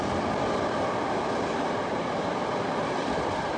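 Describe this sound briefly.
Freight train of double-deck car-carrier wagons loaded with new cars running through a station at speed.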